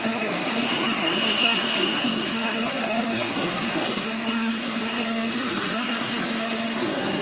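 New York City subway train running along the station platform: a steady rumble of steel wheels on rail with a faint high wheel squeal and motor hum, echoing in the underground station.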